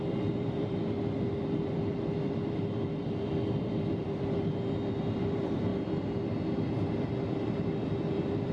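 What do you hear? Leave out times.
Cabin noise of a Boeing 777-300 in flight after takeoff: the jet engines' steady drone and rushing airflow, with a constant hum.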